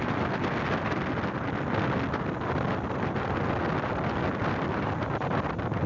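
Steady, loud wind buffeting the microphone of a vehicle moving along a road, mixed with the vehicle's running noise.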